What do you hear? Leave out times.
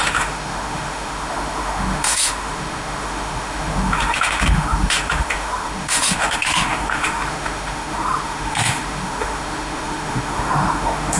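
Computer keyboard keys clicking in scattered short bursts of typing.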